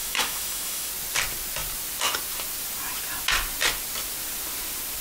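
Several faint, sharp clicks and taps at uneven intervals, with no speech between them.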